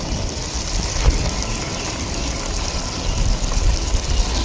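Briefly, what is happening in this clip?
Mackerel run down in coconut milk simmering in an aluminium pot over an open fire, a faint steady bubbling hiss.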